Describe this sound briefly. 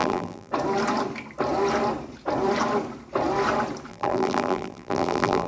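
GE GTW465ASN1WW top-load washing machine agitating a load of towels and rags.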